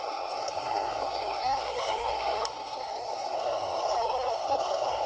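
Steady hiss of FM static from a Yaesu VX-5R handheld radio's speaker, open on the AO-51 satellite downlink between transmissions, with faint wavering tones drifting through it.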